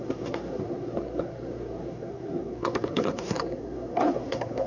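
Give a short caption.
Plastic blister pack of a carded die-cast toy car being handled: a few faint scattered clicks.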